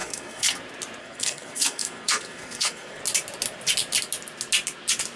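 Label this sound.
rubber inner tube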